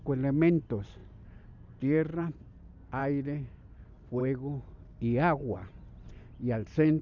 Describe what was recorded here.
Cholula, Couvent de l'Archange Gabriel, En déambulant dans le jardin, rencontre impromptue avec Isaac.